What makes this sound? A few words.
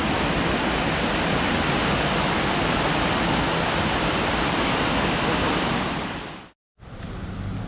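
waterfall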